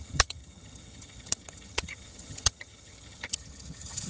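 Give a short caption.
Wood campfire crackling.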